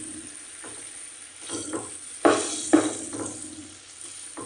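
Butter melting into a boiling wine sauce in a non-stick frying pan, the sauce sizzling steadily, while a wooden spatula stirs and scrapes across the pan in several strokes.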